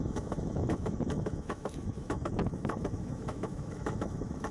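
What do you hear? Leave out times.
Wind buffeting the microphone of a moving camera, a loud low rumble, with frequent irregular clicks and knocks over it.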